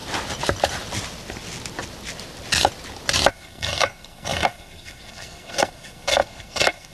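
Kitchen knife chopping a red onion into thick slices on a wooden cutting board. A few faint taps come first, then about eight sharp chops roughly every half second from about three seconds in.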